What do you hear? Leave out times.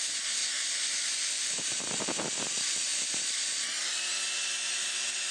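Angle grinder with a grinding disc working the steel of a knife blade: a steady high motor whine over the hiss of the disc on the metal.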